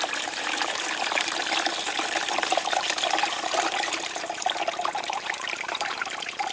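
Battery acid pouring out of the open cells of a tipped-up lead-acid car battery and splashing into a plastic tub, a steady trickling stream that eases off toward the end. The old electrolyte is being drained so the battery can be refilled.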